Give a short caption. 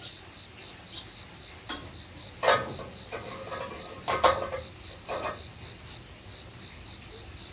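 Insects chirring faintly and steadily, with a few sharp knocks and clacks.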